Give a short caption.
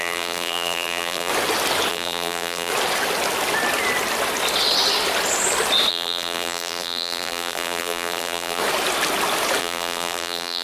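A stream rushing steadily.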